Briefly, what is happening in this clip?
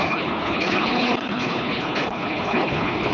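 Diesel engines of mobile cranes running steadily while they hold a precast concrete I-girder suspended in the air.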